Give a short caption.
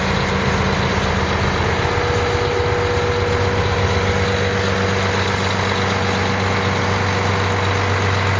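Mack truck's diesel engine idling steadily.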